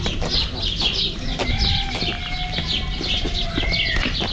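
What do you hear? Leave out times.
Many small birds chirping quickly and repeatedly.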